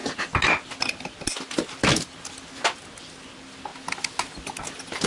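Small metal parts clinking and clicking: a snap ring being worked into place with pliers over a brass spacer in the bore of an aluminium adapter housing, in a handful of scattered taps.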